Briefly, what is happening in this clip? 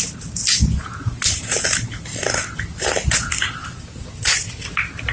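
Carving knife slicing shavings off the back of a wooden ladle bowl: a quiet string of short, crisp cuts at an irregular pace, taking down the axe marks in the rough-shaping stage.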